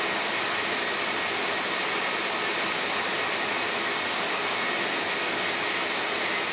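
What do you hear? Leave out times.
Steady dense whirring din of textile spinning and winding machines running.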